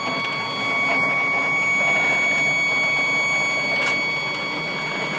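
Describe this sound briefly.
Stepcraft 840 hobby CNC machine driving an axis to its home position: stepper motors running with a steady high whine, over a rattling bed with scattered clicks. To the owner it does not sound right, and he takes it for a sign of issues in the axis, which has 2–3 mm of play.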